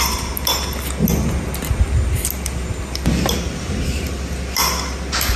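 Metal fork and spoon clinking and scraping against a glass bowl as soft fruit is mashed: a handful of sharp clicks spread a second or so apart, over a steady low hum.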